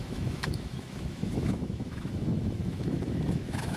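Wind buffeting the microphone: a loud, uneven low rumble, with a few faint sharp clicks.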